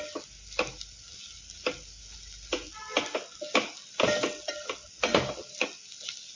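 A spatula scraping and knocking against a metal pot while stirring a dry vegetable stir-fry, with a soft sizzle underneath. The strokes come irregularly, about one or two a second, and some leave the pot ringing briefly.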